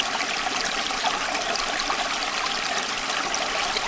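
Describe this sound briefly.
Steady, unchanging sound of running water, like a flowing stream.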